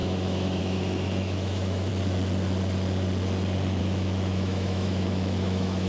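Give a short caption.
Light aircraft's engine and propeller, heard from inside the cabin, droning steadily in flight as an even, low hum.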